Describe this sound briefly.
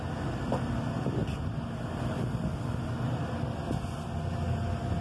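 Steady low hum of running rooftop air-conditioning machinery, with a faint steady whine through most of it and a couple of light knocks.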